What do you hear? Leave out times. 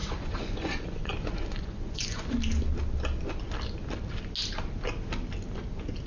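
A person chewing a mouthful of shrimp and crab Alfredo pasta with the mouth closed, with faint mouth clicks now and then.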